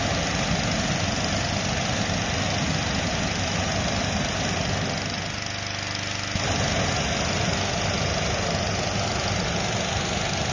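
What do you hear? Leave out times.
Petrol-engined inflator fan running steadily, blowing cold air into a hot-air balloon envelope during cold inflation: a steady engine hum under a constant rush of air, dipping slightly a few times.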